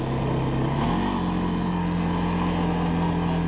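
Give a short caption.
Honda FourTrax ATV's single-cylinder four-stroke engine running steadily while riding.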